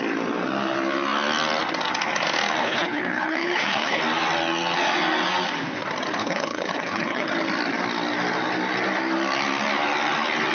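Stunt vehicle engines revving inside a wooden well-of-death drum, the pitch rising and falling unevenly.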